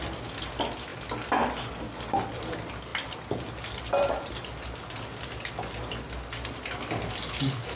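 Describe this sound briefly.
Samosas deep-frying in hot oil in a kadai, a steady crackling sizzle.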